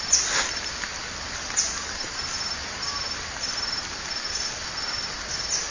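Forest insects chirping in a steady, high-pitched pulsing trill. There is a brief rustle of brush about half a second in.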